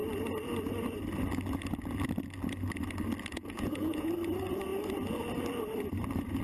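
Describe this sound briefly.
An off-road bike's motor revving up and down with the throttle over a rough trail, its pitch climbing and dropping several times over a steady low rumble.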